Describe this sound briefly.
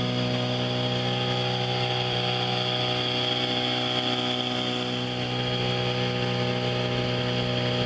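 A boat's engine running at a steady, unchanging speed as the boat travels over calm water, over a steady hiss.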